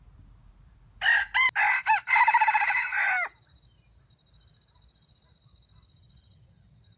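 A junglefowl rooster crows once, for about two seconds: a few short choppy notes, then a held note that drops away at the end. A faint, steady, high-pitched whine follows.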